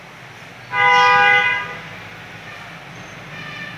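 A vehicle horn sounds once about a second in, a loud steady honk of just under a second, over a low steady hum.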